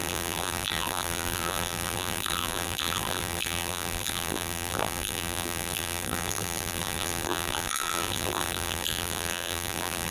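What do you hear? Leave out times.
Crunchy chewing and biting of spicy green papaya salad and raw vegetables: many sharp, irregular crunches.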